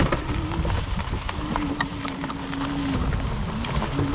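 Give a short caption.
RadRover e-bike's electric hub motor whining at one steady pitch, cutting in and out several times as the power comes on and off, over a steady wind rumble on the microphone and scattered sharp clicks and ticks from the bike on rough trail.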